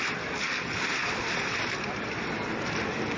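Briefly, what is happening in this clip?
Steady outdoor background noise of road traffic held up at the bridge.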